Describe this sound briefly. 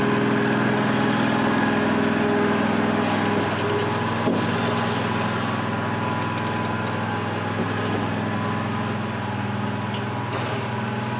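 Scag zero-turn mower's engine running steadily while the mower is driven into the shop, freshly cold-started.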